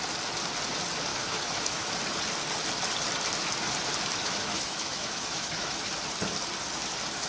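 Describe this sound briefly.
Steady rain falling, a dense even hiss that stays at one level.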